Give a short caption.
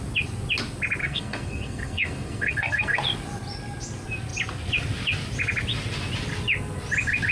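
A metal spatula scraping and knocking against an aluminium wok as greens are stir-fried.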